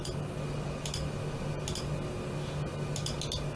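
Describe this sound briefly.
Scattered clicks of a computer mouse, some in quick pairs, over a steady low electrical hum.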